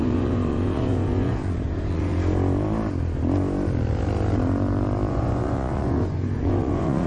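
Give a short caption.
Yamaha Warrior 350 ATV's single-cylinder four-stroke engine revving up and down again and again as the quad is ridden hard through turns.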